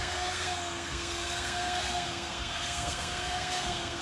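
Vacuum cleaner running steadily, a constant motor whine over a rushing air hiss, as it cleans dust and debris off a pickup truck's cab carpet.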